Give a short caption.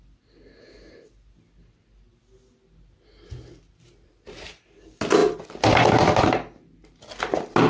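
Bars of soap and their plastic packaging handled by hand: scattered taps and clicks, with bursts of crinkling and tearing.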